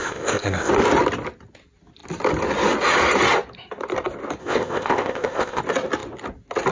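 Clear plastic blister packaging and a cardboard window box rustling, scraping and crackling as a boxed collectible figure is worked out of its packaging, with a short silent pause a little before one and a half seconds in.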